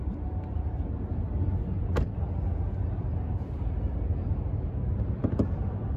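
Steady low rumble of a large indoor hall's background noise. A sharp click comes about two seconds in, and two knocks follow close together near the end.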